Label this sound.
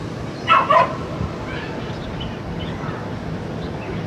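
dog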